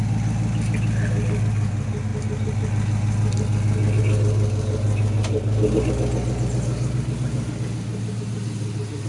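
Jeep with its winch pulling under load: a steady low mechanical hum that shifts about five and a half seconds in and slowly eases off near the end.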